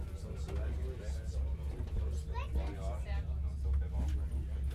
Zug vor Bern, Schnellzug in die Alpenkantone
Intercity nach Bern und in die Berneroberländer-Städte, Weiterfahrt nach Spiez geplant